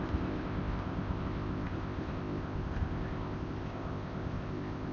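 Steady background noise of an indoor market hall, with a constant low hum running under it.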